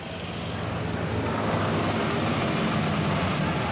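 Diesel intercity coach driving past close by, its low engine rumble growing louder over the first two seconds and then holding, over road traffic noise.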